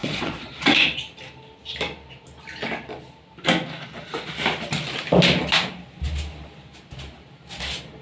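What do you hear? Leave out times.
Irregular plastic clicks, knocks and rustles of a paint sprayer's plastic paint container and its cap being handled.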